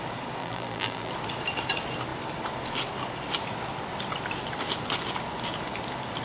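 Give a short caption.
Close-up eating sounds: a person biting and chewing a forkful of French fries and stir-fried beef, with scattered small clicks over a steady low room hum.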